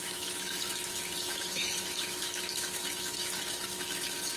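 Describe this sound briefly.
Steady background hiss with a low electrical hum, and a few faint clicks, likely from the small plastic pieces of the football kit being fitted together by hand.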